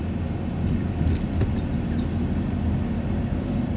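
Steady low rumble of a car's engine and tyres, heard from inside the cabin while it drives along.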